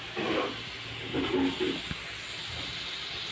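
Pork chops sizzling in a hot flat griddle pan, a steady hiss.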